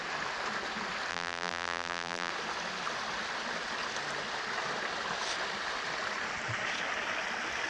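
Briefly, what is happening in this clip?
Small rocky creek trickling over stones, a steady water hiss.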